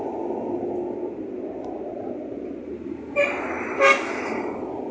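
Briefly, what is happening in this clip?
City traffic running steadily, with car horns honking.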